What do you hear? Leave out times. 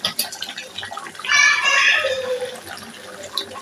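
Chicken with spices sizzling and crackling in an oiled pan as it is braised and stirred, with scattered sharp crackles and clicks.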